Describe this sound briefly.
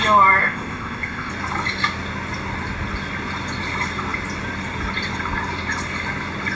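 A person talking in three short stretches, with a steady rushing hiss underneath and in the pauses.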